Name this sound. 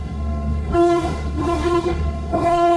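train horn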